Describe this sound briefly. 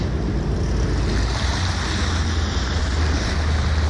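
Sea water splashing and rushing against a sportfishing boat's hull over a steady low rumble from the boat, with wind buffeting the microphone.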